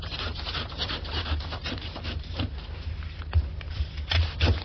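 Scissors cutting through a paper sewing pattern: faint, irregular snips with the paper rustling and scraping against the table.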